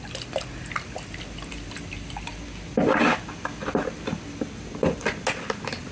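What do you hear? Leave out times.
Ink bottle being handled on a desk: a string of light clicks and knocks.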